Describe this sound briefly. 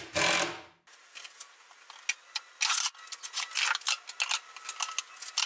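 Drawers being fitted into a wooden cabinet: a busy run of clicks, taps and wood-on-wood rubbing.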